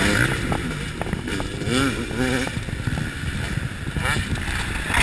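KTM 250 two-stroke motocross bike revving up and down through its gears as it rides past on the dirt track, with wind noise on the microphone. There is a loud thump on the microphone near the end.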